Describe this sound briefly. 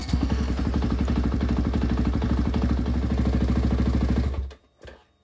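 KTM 500 EXC-F single-cylinder four-stroke engine fires up and idles with an even beat.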